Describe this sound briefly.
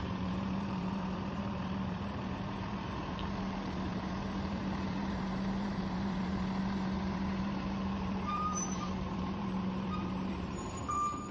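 Heil rear-loader garbage truck's diesel engine running steadily.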